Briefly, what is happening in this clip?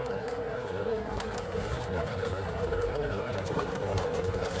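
Bobcat S185 skid steer's diesel engine running with its snowblower attachment spinning, a steady whine over the engine rumble.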